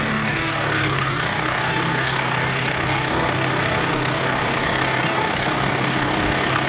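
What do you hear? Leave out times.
Engine of a yellow tractor-loader running steadily as it drives with a front snow-plow blade.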